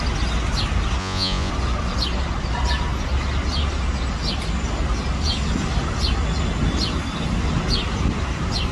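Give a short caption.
Steady low traffic rumble.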